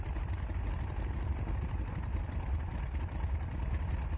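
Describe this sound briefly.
Radial aircraft engine running loudly and steadily with a rapid, rough beat.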